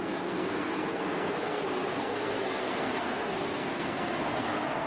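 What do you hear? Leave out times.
Engines of a pack of dirt-track race trucks running at speed around the oval: a loud, steady drone from the whole field.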